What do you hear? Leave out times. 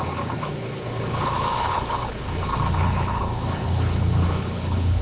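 Carpet-cleaning machine running on stair carpet.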